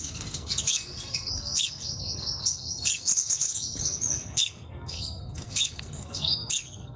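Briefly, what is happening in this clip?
Crimson sunbird (sepah raja) singing.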